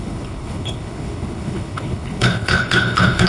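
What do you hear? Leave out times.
Clicks and light glass clinks from a small amber glass bottle and a separatory funnel's plastic stopcock being handled.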